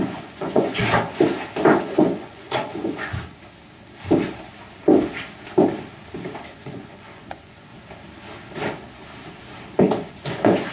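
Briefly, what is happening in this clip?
A series of irregular soft knocks, clicks and rustles in clusters with short pauses, like handling and movement close by in a small room.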